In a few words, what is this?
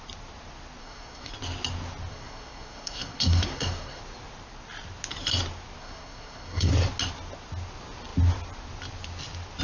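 screwdriver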